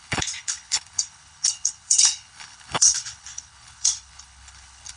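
Scattered sharp little metallic clicks and clinks, about eight of them, the loudest a little after two, three and four seconds in, from small binding-head screws being handled and set at the base of a chainsaw cylinder.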